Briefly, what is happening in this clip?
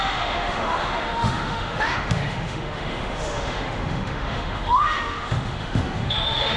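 Volleyballs being hit and bouncing on many courts in a large, echoing hall, with players' voices calling and shouting throughout.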